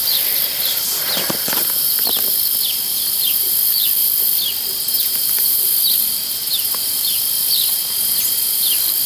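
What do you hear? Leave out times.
Steady, shrill chorus of outdoor insects, with many short falling chirps over it throughout. A few faint knocks come from handling the phone.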